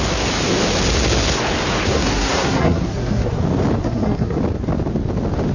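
Wind buffeting the camera microphone during a tandem skydive: a loud, even rush of air, bright and hissing in freefall, turning duller about three seconds in, once under the open parachute canopy.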